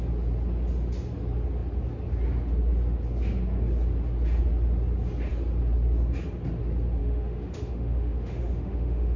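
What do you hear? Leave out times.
Steady low hum of room noise with faint, distant talk from two men and scattered light clicks.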